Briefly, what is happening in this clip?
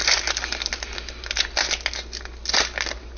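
Foil wrapper of a 2007 Topps football card pack crinkling and tearing as fingers peel it open: a string of irregular crackles.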